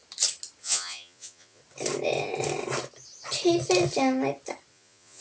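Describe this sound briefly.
A young girl's voice talking in short stretches, the words unclear, with a few sharp clicks and taps in the gaps between.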